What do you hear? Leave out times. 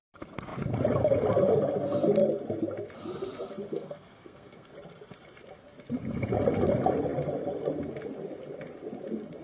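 Scuba diver breathing through a regulator underwater: three loud gurgling bursts of exhaled bubbles.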